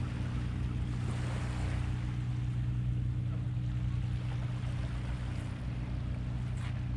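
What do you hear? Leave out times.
A distant boat engine running with a steady low drone, over small waves lapping at the water's edge.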